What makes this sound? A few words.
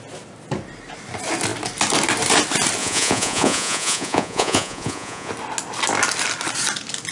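shrink-wrap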